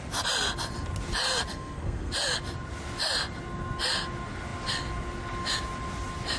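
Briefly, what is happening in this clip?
A woman panting heavily, out of breath: a short strained gasp.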